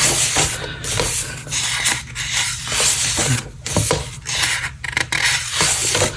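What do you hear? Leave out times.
Pages of a thick photobook being turned by hand, the paper sliding and rustling faintly with several soft swishes as the hand flattens each spread.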